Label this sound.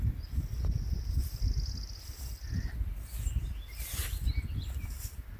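wind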